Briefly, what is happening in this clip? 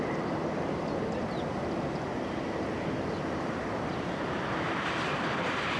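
Distant Boeing 747-400F jet engines on the landing rollout.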